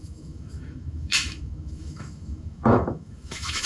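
A beard-oil bottle's pump giving one short, hissy squirt about a second in, then a brief, sharper, louder sound near three seconds. Near the end, palms start rubbing the oil between them with a steady rubbing noise.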